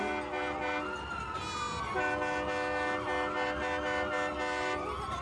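A siren wails slowly up and down over long, held horn blasts, several tones sounding together, that stop and start again twice.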